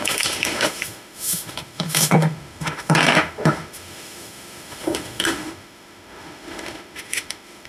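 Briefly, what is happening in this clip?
Small plastic toy figures being handled: scattered clicks and taps with several denser clusters of clicking and rustling.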